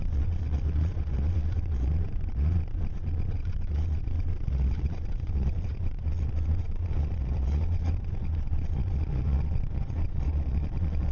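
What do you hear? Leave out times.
Steady low rumble of a moving vehicle's engine.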